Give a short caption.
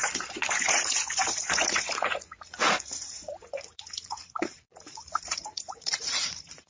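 Water poured from a tipped aluminium basin over a carcass in a plastic basket: a steady pour that starts suddenly.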